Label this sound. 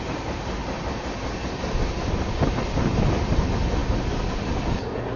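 train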